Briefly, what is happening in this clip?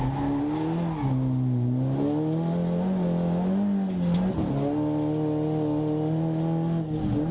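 Seat Leon Cup race car's turbocharged four-cylinder engine running hard under racing, heard from inside the cabin. The pitch climbs and falls back again and again as the car accelerates, shifts and brakes for corners.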